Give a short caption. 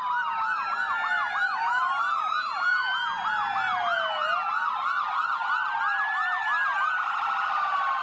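Several police car sirens wailing at once, their rising and falling tones out of step with each other, with faint traffic noise beneath.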